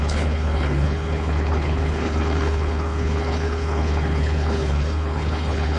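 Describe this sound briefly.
Bobcat S185 skid-steer loader's diesel engine running steadily while the machine works and drives off.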